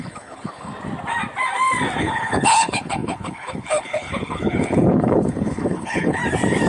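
Gamefowl roosters crowing and clucking from their pens, with gusts of wind rumbling on the microphone about four and a half seconds in.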